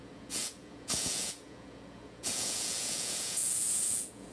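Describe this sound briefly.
Optima CMF diesel steamer's spray gun releasing steam in three hissing bursts: a short one.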